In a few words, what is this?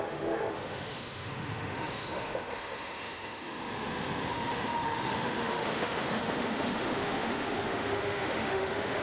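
freight train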